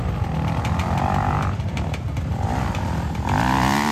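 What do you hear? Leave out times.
Hillclimb dirt bike engine.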